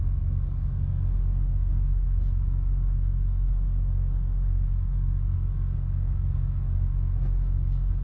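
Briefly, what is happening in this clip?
A 4200-horsepower tugboat's diesel engines running under way: a steady, deep drone.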